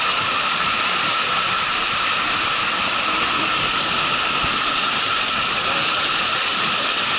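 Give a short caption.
Water rushing steadily down a water slide's flume, a loud continuous hiss.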